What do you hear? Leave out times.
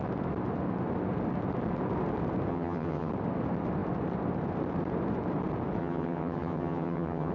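Honda CBR650R's inline-four engine running at a steady pitch while the motorcycle cruises, with steady riding noise over it and no revving.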